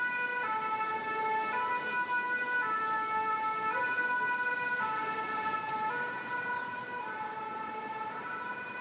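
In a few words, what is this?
siren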